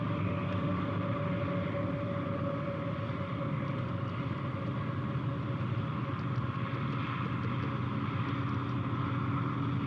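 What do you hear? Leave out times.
Steady drone of a large motor engine, with several humming tones that drift slowly in pitch through it.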